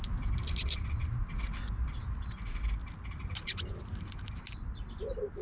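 Scattered light clicks and taps of a screwdriver and a blue plastic 16 A hookup plug being handled while the cable's wires are fitted into its terminals, over a low rumble.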